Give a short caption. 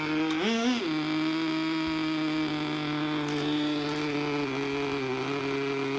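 Small Kyosho GS11X nitro engine of a 1/4-scale RC go-kart running at a steady buzzing idle, revved up and back down in repeated throttle blips.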